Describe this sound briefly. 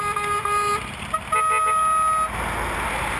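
Wind rushing over the microphone and a motorcycle engine running at road speed.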